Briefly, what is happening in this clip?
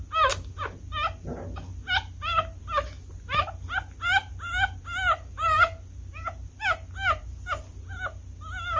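Newborn miniature schnauzer puppy squeaking over and over while being syringe-fed.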